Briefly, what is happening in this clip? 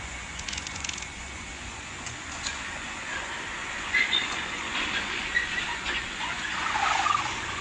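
Steady hiss of outdoor ambience.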